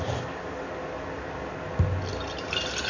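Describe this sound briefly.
Water being poured into a one-quart glass mason jar, a faint splashing fill.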